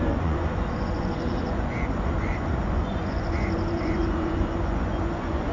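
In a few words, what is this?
ambience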